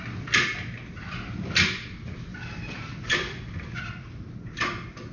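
Four sharp clicks or knocks, evenly spaced about a second and a half apart, over a low steady background.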